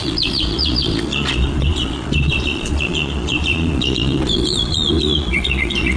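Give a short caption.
A bird chirping in rapid high trills, one short series after another, gradually stepping lower in pitch, over a faint low background rumble.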